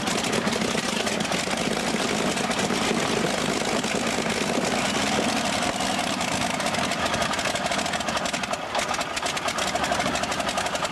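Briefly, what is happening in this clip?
Big multi-cylinder engine of a modified pulling tractor, with open individual exhaust stacks, idling steadily with a rapid, even beat.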